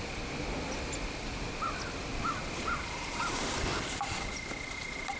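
Outdoor field ambience: insects trilling steadily on one high note, and a bird giving a run of about five short chirps about one and a half seconds in. A couple of sharp clicks near the end.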